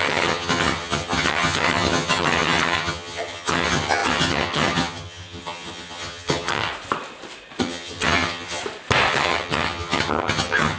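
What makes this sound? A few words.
bread making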